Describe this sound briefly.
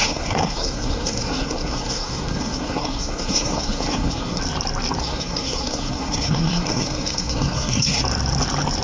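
A pan of chicken stew in tomato sauce simmering with a faint steady bubbling hiss.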